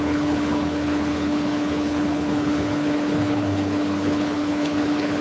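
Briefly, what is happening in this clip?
Sliding table saw running steadily with nothing being cut.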